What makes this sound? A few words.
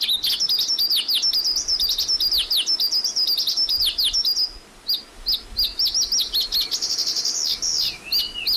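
lark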